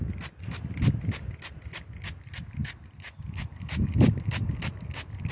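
Hand trigger spray bottle squirting mist in quick repeated pumps, about four or five short hisses a second, with low rumbling handling noise underneath.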